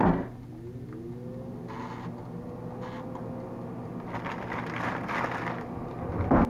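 Farberware air fryer's basket clunking into place, then the fan spinning up with a rising hum that settles into a steady run. A plastic bag of frozen crinkle-cut fries rustles twice over it, and there is a loud thump near the end.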